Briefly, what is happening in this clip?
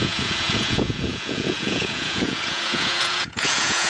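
Cordless drill boring a hole through stainless steel angle bead into a planter wall, for fixings with wall plugs.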